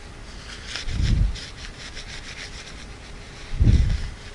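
Wad of tissue scrubbed quickly back and forth over a TV remote's circuit board, a run of fast rasping strokes, cleaning the board. Two dull low thumps come about a second in and near the end.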